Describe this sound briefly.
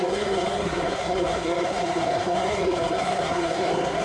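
Electric stand mixer motor running with a steady whine as its dough hook stirs the yeast liquid in a steel bowl.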